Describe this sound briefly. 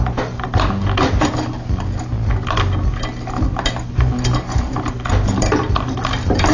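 Irregular light clicks, taps and rustles of electrical wires and their crimp connectors being handled and pulled out through the cord clamp of a drain auger's motor box.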